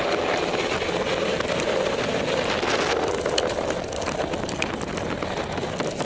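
Helicopter running close by at low hover or on the ground, a loud, steady mix of rotor noise and turbine engine; the high hiss eases about two and a half seconds in.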